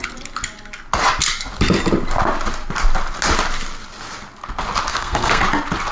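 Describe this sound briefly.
Trading card pack wrappers crinkling and cards being handled: a run of small clicks and rustles.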